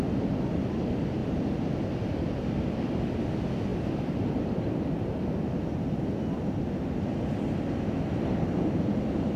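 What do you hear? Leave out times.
A steady low rumbling noise with no pitch and no rhythm, unchanging throughout.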